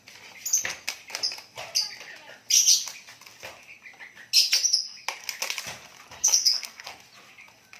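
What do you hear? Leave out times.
Young Javan myna (jalak kebo) in a wire cage, giving a dozen or so short, high, slightly falling calls at uneven intervals, mixed with bursts of wing flapping.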